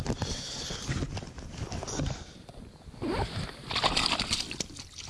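Water splashing and sloshing as a rainbow trout is handled in a rubber-mesh landing net in shallow water, with irregular knocks and rustles from hands and net close to the microphone.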